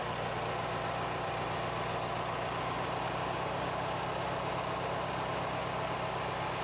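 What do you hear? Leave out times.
Briggs & Stratton 16 hp opposed-twin lawn tractor engine running steadily at idle, freshly started now that a new ignition coil has cured its no-spark fault.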